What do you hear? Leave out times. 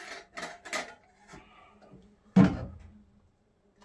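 Sharp knocks and clatters of hard objects being handled.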